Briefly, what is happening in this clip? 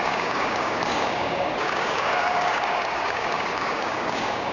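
Spectators applauding a scoring strike in a kendo bout, steady.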